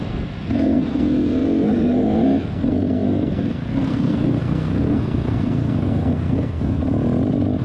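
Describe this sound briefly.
Off-road trail motorcycle engine running under load, revving up and down with the throttle, with several brief drops in revs along the way.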